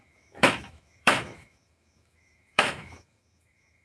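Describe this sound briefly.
Large machete-style knife chopping meat on a wooden block.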